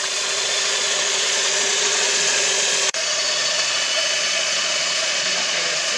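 Electric hand mixer running steadily, its beaters whipping cream in a bowl. There is a brief break about two and a half seconds in, after which it runs at a higher pitch.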